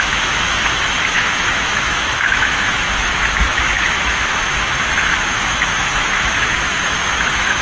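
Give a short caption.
Kayak paddle strokes on calm water: small irregular splashes and drips off the paddle blades over a faint steady wash.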